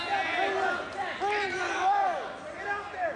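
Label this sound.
crowd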